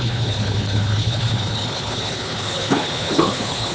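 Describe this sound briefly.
Loaded semi truck running with a low engine hum and a high steady hiss as its tyre rolls over a phone on a wooden board, with a few sharp clicks along the way.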